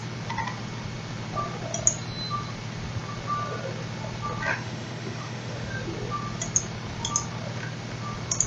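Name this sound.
computer mouse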